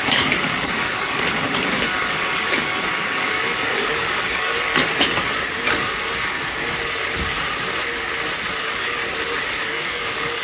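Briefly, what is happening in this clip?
Battery-powered wooden toy train engines running together on wooden track: a faint steady whir of small motors and rolling wheels.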